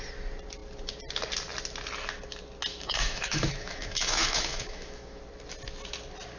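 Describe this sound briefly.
Wrapper of a 2020 Topps Series 1 baseball card pack crinkling and tearing open.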